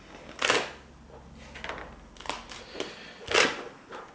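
Paper pages of a spiral-bound wall calendar being flipped over by hand, swishing and rustling three times as the pages turn.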